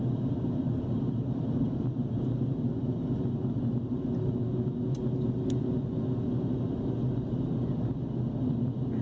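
Steady low drone of an airliner's jet engines and rushing air, heard inside the passenger cabin while the plane descends before landing. Two faint clicks about five seconds in.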